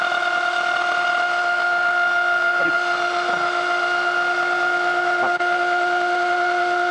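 DeWalt cordless trim router running at a steady speed with a constant whine, its cutter rounding a square wooden dowel as the dowel is pushed through a 3D-printed lathe attachment.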